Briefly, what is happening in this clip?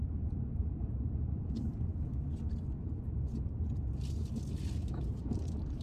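Steady low road and engine noise of a car driving at highway speed, heard from inside the cabin.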